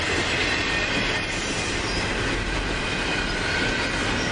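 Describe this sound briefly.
Double-stack intermodal freight train's container well cars rolling past at speed: steady rumble of steel wheels on the rails.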